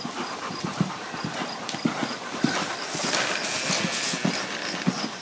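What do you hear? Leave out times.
Appaloosa mare cantering under a rider on sandy ground.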